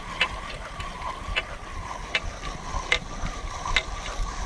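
Footsteps crunching through dry vegetation, a sharp crackle roughly once a second, over a steady thin high drone and low wind rumble.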